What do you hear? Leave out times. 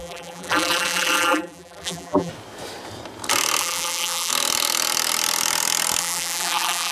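A few knocks and short bursts of work noise.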